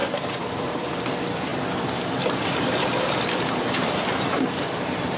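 Steady rushing, bubbling noise of aquarium fish-room equipment (air pumps and running water) with a faint hum, broken by two short knocks, one just after the start and a sharper one about four and a half seconds in.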